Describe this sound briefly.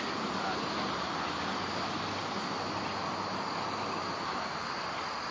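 Crickets chirping in a steady chorus: one continuous high trill that holds unchanged throughout.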